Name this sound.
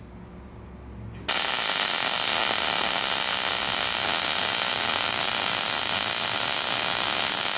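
MIG welder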